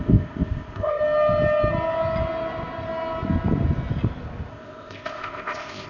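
Train horn: one blast starting about a second in that shifts to a second note partway through and fades out over a few seconds, over a low uneven rumble.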